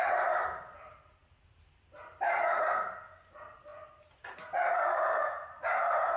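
Young macaques squealing, four harsh calls of about a second each, each starting sharply and fading.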